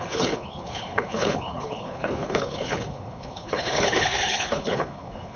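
A goat bleats once, a single wavering call of a little over a second about three and a half seconds in. Around it, faint clicks and scrapes of a wooden stick being pushed across deck boards to sweep off goat droppings.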